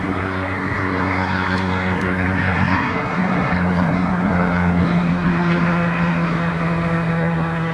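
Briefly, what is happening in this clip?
A steady engine drone with a low hum.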